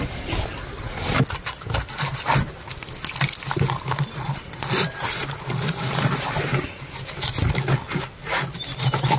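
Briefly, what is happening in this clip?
A knife cutting through the crisp skin of a whole grilled chicken.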